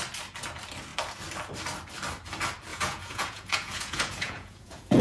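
Scissors cutting through plastic vacuum-sealer bag film from a roll: a run of faint snips and crinkles, then a louder thump near the end.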